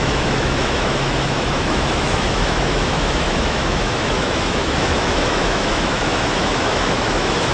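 Fast-flowing floodwater from a river that has burst its banks, rushing past buildings in a steady, unbroken noise.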